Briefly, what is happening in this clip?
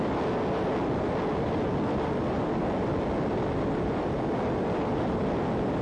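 Sportbike engine held at high, steady revs under heavy wind noise at very high speed.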